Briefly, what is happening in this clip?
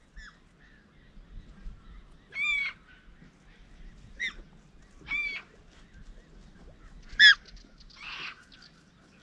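A crow calling: about nine short, harsh caws at irregular intervals.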